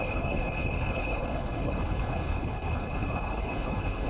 Soundscapes > Urban
A mono recording of a late-evening city protest in the Vake district of Tbilisi on 15_05_24. Features chanting crowds, calls of “Sakartvelo,” car horns, distant marching groups, and occasional children’s voices. A vivid and authentic urban protest atmosphere. If you’d like to support my work, you can get all my ambience recordings in one pack on a pay-what-you-want basis (starting from just $1). Your support helps me continue creating both free and commercial sound libraries! 🔹 What’s included?